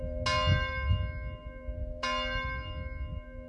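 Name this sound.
bell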